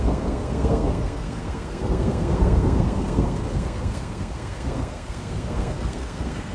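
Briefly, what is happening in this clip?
Thunderstorm: rolls of thunder rumbling again and again over steady rain.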